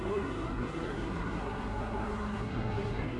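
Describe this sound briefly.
MG ZR race car's four-cylinder engine at racing revs, rising steadily in pitch as it accelerates.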